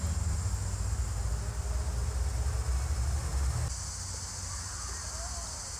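Steady high chirring of an evening insect chorus in the grass, crickets, with a low rumble underneath that stops about three and a half seconds in.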